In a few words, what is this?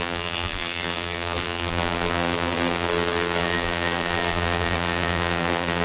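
train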